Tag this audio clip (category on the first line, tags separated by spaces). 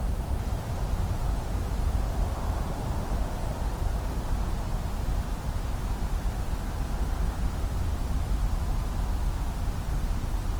Soundscapes > Nature
soundscape raspberry-pi meadow field-recording alice-holt-forest nature phenological-recording natural-soundscape